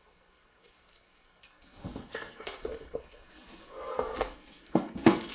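Irregular clattering and clinking of hard objects, starting about one and a half seconds in, with a couple of louder knocks near the end. A few faint clicks come before it.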